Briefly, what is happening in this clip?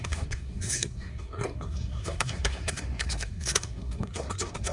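Golden snub-nosed monkey chewing and biting food, many small crunching clicks over a steady low rumble.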